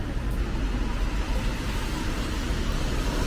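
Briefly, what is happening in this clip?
Road traffic on a rain-wet street: a steady low rumble.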